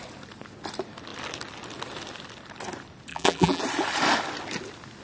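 Rubber boots and hands squelching and splashing in wet mud and shallow puddles. There are a few sharper wet slaps about a second in, and a cluster of them around three and a half to four and a half seconds in.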